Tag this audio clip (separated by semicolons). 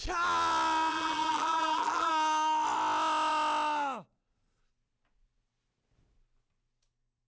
weep; grief; scream; pain; shout; yell; man